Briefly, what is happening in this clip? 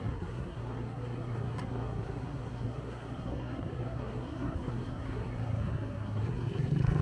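Small motorbike engine running steadily under way.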